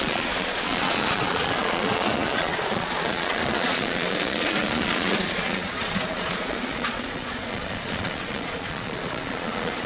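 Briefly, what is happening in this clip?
Hornby model trains, HST power cars and an A4 locomotive, running on the track together: a steady rumble of wheels and motors, with a few clicks over rail joints.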